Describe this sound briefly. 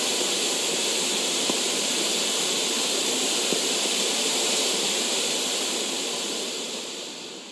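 Black smoke firework hissing steadily as it vents its smoke.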